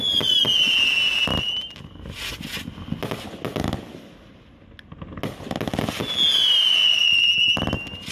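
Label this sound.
firework cake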